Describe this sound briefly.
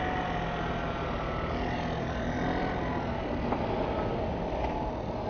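City street traffic: motor vehicles running close by.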